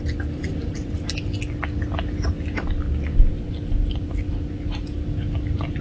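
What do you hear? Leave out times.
Kitten chewing and licking wet cat food from a plate: faint, irregular small clicks and smacks, over a steady low hum.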